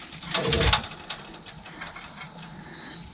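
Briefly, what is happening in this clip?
Crickets trilling steadily in the background.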